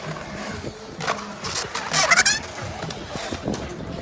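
Skateboard wheels rolling over a concrete skatepark bowl, a steady rumble with scattered clicks and knocks. A brief high-pitched sound that glides in pitch comes about halfway through and is the loudest moment.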